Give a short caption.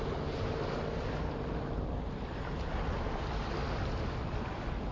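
Wind buffeting the microphone over small waves washing onto a sandy shore, a steady rush without any distinct events.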